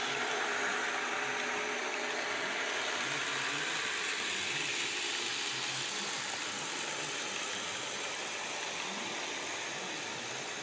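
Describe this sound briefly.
Märklin mini-club (Z scale) model trains running on the layout's track: a faint steady hiss and whir of small motors and wheels.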